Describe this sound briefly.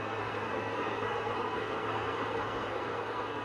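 Forge fire burning under a blower.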